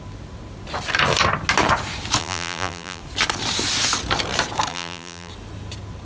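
Sheets of paper rustling and crinkling as handwritten cards are handled and swapped: a run of crisp rustles starting about half a second in and lasting about four seconds.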